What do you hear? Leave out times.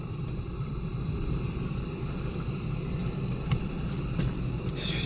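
Steady low rush of a small camping gas stove burning under a metal pot.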